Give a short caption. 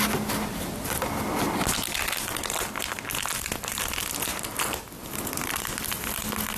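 Plastic and foil food packaging crinkling and tearing as it is handled and opened, with many small irregular crackles and rustles. A low steady hum comes and goes underneath.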